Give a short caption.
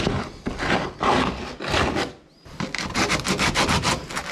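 Rough edges of a freshly hole-sawn opening in a fibreglass boat bulkhead being smoothed by hand with an abrasive, rapid back-and-forth scraping strokes.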